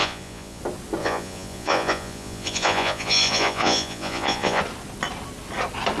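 Clinks and knocks of a small enamel pot handled on a hot plate and tray, with one ringing metallic clink about three and a half seconds in.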